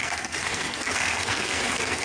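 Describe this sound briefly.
Crumpled packing paper crinkling and rustling in a steady run of crackles as a figurine is unwrapped by hand.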